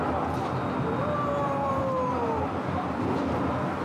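Penang Hill funicular car running down its rails through a tunnel, with a steady rumble. About a second in, a drawn-out squeal is held for a second or so and then dips slightly in pitch.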